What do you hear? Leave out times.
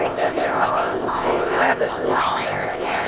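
Indistinct overlapping chatter from several people talking at once in a crowd.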